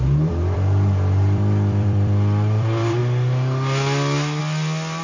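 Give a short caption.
Turbocharged Honda B16A3 four-cylinder run wide open on a hub dyno, exhaust open through the downpipe and midpipe with no muffler, heard from inside the cabin. Its pitch climbs steadily as the revs rise toward redline.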